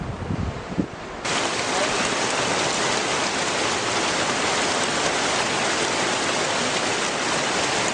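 Steady rushing of flowing creek water, starting abruptly about a second in after a brief low rumble.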